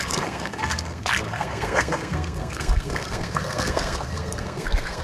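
Wet mud squelching and shallow water splashing as someone wades through pond mud and probes a puddle with metal tongs, with irregular sharp splats and clicks, the loudest about a second in.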